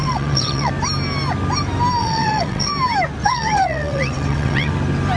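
Newborn puppies whimpering: a quick run of thin, high-pitched squeals, most sliding down in pitch, over a steady low hum.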